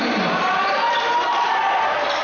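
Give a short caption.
Live basketball game in an indoor arena: a basketball bouncing on the hardwood court and players' and crowd voices shouting and calling, echoing in the hall.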